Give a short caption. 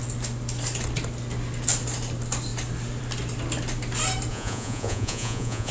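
Scattered computer mouse and keyboard clicks at uneven intervals while vertices are placed to digitize a polygon in GIS software, over a steady low hum.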